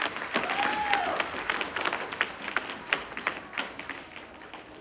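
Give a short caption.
Audience applauding.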